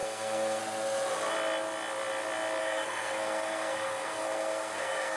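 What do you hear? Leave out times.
Delta belt and 5-inch disc sander running with a steady motor whine and the rasp of a carved wooden head held against the spinning disc, sanding its bandsawn top flat.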